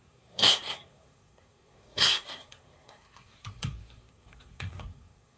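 Steam iron letting off two short hisses of steam about a second and a half apart as it is pressed onto a towel over a cotton tote bag. Then soft thumps and rustling as the iron is set down and the towel and bag are handled.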